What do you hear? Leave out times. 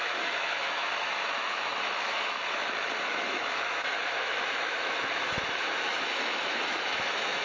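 Steady rush of wind and engine-and-propeller noise from a Piper PA-12 Super Cruiser in flight, picked up by a camera mounted outside on the wing strut.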